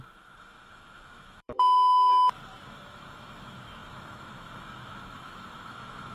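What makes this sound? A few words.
censor bleep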